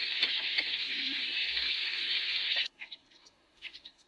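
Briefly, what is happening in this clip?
Battered chicken fillet pieces deep-frying in hot oil in a pan, a steady sizzle with a few faint clicks.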